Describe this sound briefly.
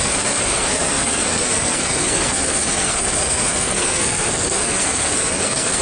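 Heavy rain falling steadily: an even, unbroken hiss with no single drops or other sounds standing out.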